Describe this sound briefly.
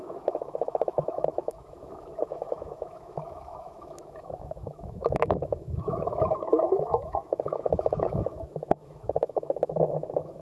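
Underwater noise picked up by a submerged camera.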